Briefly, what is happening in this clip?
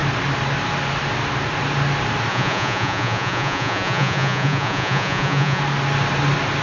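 Steady hiss of background noise with a low hum and a faint, thin, steady whine, unchanging and with no distinct events.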